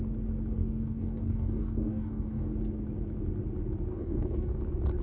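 Steady low rumble of a moving car's engine and tyres heard from inside the cabin, with a steady hum that gives way to a slightly higher one about four seconds in.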